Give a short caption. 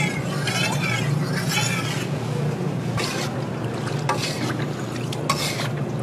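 Pancakes frying in a pan of hot oil, with a metal pancake press and spatula scraping and clinking against the pan.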